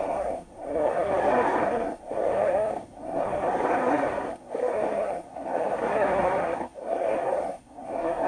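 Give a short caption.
Lung sounds of a patient with severe COVID-19 pneumonia.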